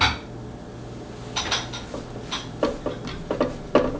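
Scattered light clicks and taps, about eight in a few seconds, from fingers and hand handling a Caliburn foam-dart blaster while greasing the inside of its plunger tube with KY jelly.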